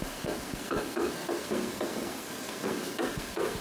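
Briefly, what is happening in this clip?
Pen tip tapping and scraping on an interactive whiteboard as words are handwritten: an irregular run of short taps and clicks.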